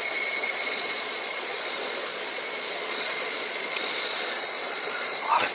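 Steady high-pitched chorus of insects, an even drone with a constant thin whine through it.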